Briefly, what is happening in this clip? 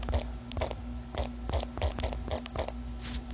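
Fingertips tapping on a phone's touchscreen keyboard while typing: a quick, irregular run of faint clicks over a faint steady hum.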